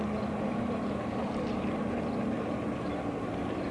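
A motor engine hums at a steady low pitch over a constant wash of outdoor background noise; partway through, its tone moves slightly higher.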